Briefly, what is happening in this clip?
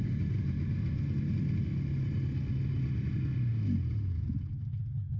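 Two-stroke snowmobile engine idling steadily with its hood open.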